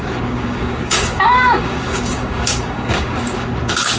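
A cat meows once, a short rising-and-falling call about one and a half seconds in, with a few faint clicks around it.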